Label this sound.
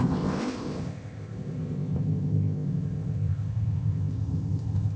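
car engine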